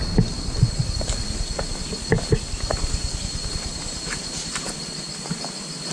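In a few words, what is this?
footsteps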